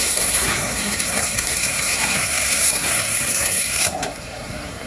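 Electric arc welding on a steel truck wheel rim: the arc's steady sizzling crackle, its higher hiss thinning out about three and a half seconds in.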